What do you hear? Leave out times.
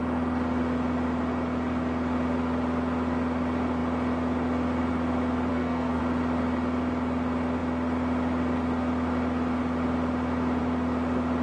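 Morane-Saulnier MS.880B Rallye's four-cylinder piston engine and propeller running steadily at take-off power through rotation and the initial climb, heard from inside the cockpit as a loud even drone with air rushing through the cabin.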